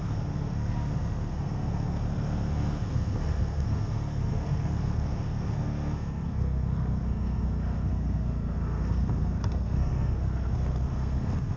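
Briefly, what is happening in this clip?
CFMOTO UFORCE side-by-side driving along a gravel and dirt trail: the engine runs steadily under a low drone.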